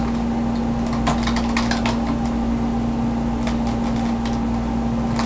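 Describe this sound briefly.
Computer keyboard typing in irregular bursts of keystrokes, over a steady low hum.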